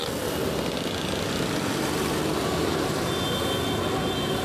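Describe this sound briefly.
A long stream of motorcycles and scooters riding past one after another, their engines rising and falling in pitch as each one goes by, with brief high-pitched tones now and then.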